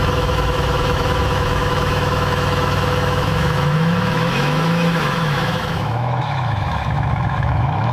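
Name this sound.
car exhaust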